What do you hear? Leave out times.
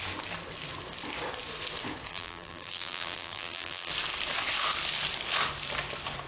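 Light rustling and clicking of a baby's plastic stroller toy bar being handled, over a steady hiss.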